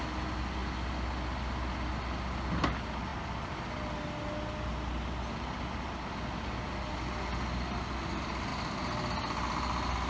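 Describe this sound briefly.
Liebherr R924 crawler excavator's diesel engine running steadily as the machine slews and works its arm.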